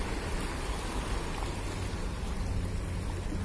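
Steady rushing noise of small waves lapping over shallow rocks at the sea's edge, with a low rumble of wind on the microphone.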